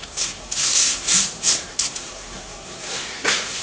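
Handling noise while potting up an orchid: a run of short rustles and scrapes from hands moving a small plastic pot and potting material on a bubble-wrap-covered table, with one more rustle near the end.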